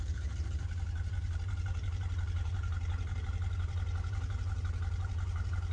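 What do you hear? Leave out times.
1986 Chevrolet G30 motorhome engine idling steadily on a cold start, its exhaust pouring out vapour in the cold.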